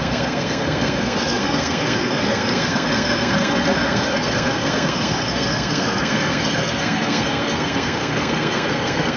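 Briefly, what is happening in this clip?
Metal lathe turning a truck's steel rear axle spindle.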